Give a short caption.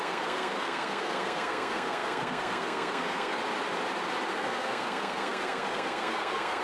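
Steady, even hiss that does not change throughout, with a few faint low thumps here and there.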